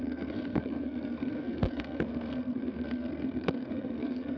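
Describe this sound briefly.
Wind and road rumble picked up by a Garmin Virb action camera on a bicycle riding at speed. Frequent small knocks and rattles come through from bumps and cracks in the pavement.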